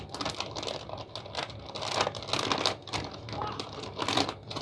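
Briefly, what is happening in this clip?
Plastic packaging crinkling and crackling as it is handled, a quick irregular run of sharp clicks.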